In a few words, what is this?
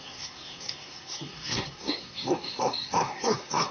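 scissors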